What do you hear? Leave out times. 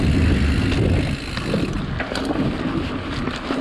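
Mountain bike ridden along a dirt trail: tyres rumbling over the ground and the bike rattling, with wind buffeting the microphone.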